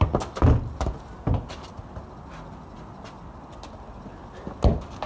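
A football being touched and kicked on garden grass: several dull thuds, the loudest about half a second in, then another sharp thud about four and a half seconds in.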